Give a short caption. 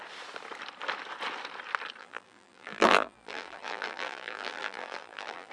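Ice cubes clinking and rattling against each other and a metal pot of water as a hand stirs through them, with a dense crackle of small clicks.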